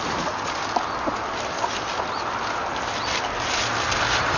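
Backyard chickens in a run, a few faint short clucks over a steady outdoor background hiss.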